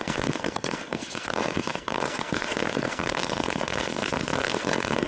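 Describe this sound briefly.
A thousand-cracker string (hazaar wala ladi) going off: small firecrackers bursting one after another in a rapid, unbroken chain of bangs.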